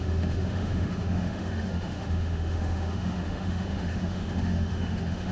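Yamaha VX1800 HO WaveRunner's 1.8-litre four-cylinder four-stroke engine idling steadily out of the water, during a fresh-water flush that clears salt water from its cooling system.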